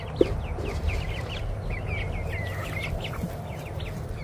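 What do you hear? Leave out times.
A flock of young backyard pullets calling all at once: many short, high, falling peeps and cheeps in quick overlapping runs, with a steady low hum underneath.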